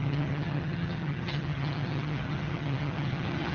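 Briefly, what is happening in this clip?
Steady low motor hum over outdoor background noise.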